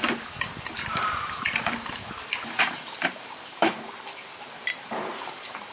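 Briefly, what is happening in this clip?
Glass bottles and a glass bowl clinking and knocking on a tabletop as they are handled, with sliced quince being moved about and dropped into the bottles.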